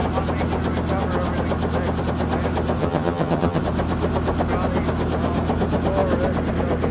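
Small helicopter running on the ground with its main rotor turning: a rapid, even beat of the rotor blades over the steady drone of the engine.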